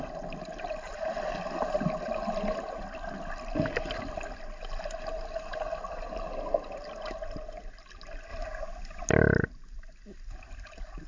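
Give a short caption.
Water moving around a submerged camera: a steady, muffled rushing and gurgling.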